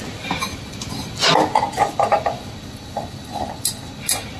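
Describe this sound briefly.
Scattered light clicks and taps of a metal paper towel holder's rod and base being handled and twisted together.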